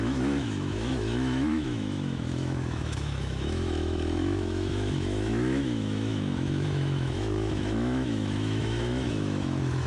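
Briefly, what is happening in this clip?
Enduro motorcycle engine revving up and down as the bike is ridden hard off-road.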